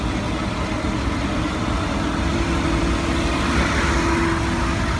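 Large truck's engine running steadily, heard from inside the cab while the truck moves slowly, with a steady low drone.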